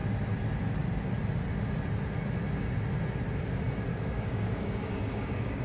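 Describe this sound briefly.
Steady drone of a John Deere CP690 cotton picker, heard from inside its cab as it harvests down the rows: engine and picking heads running together under load.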